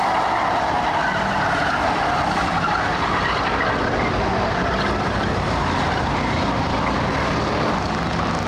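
A field of Ford Crown Victoria stock cars with V8 engines racing on a dirt oval, many engines running at once in a steady, loud blend, heard from the grandstand.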